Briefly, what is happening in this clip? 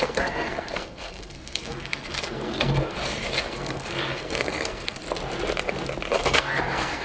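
Nylon backpack fabric rustling and scraping as a stiff plastic frame sheet is pushed down into its sleeve in the pack's back panel, with many small irregular handling clicks and knocks.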